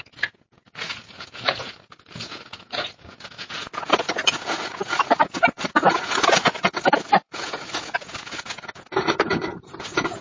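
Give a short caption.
Cloth wiping and scrubbing a glass-top gas stove and its steel burners in irregular strokes, mixed with clinks and knocks of the metal burner parts being handled.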